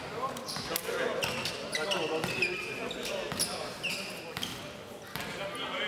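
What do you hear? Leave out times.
Volleyball bounced on a sports-hall floor, several sharp thuds with some reverberation, among voices in the hall.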